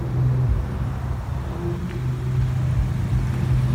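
Wind buffeting a phone microphone as a storm moves in, heard as an uneven low rumble over a steady low hum.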